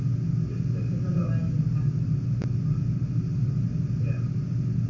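A steady low machine hum, with faint indistinct voices now and then and a single sharp click about two seconds in.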